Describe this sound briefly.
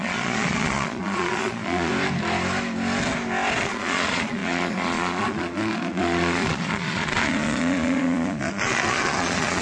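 Car engine revving high in a burnout, its rear tyres spinning and screeching on the pavement without pause.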